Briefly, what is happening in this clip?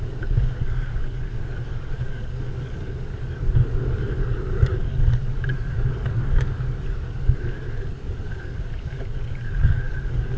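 Small waves lapping against the plastic hull of a Malibu 2XL sit-on-top kayak riding at anchor, with steady wind rumble on the camera microphone.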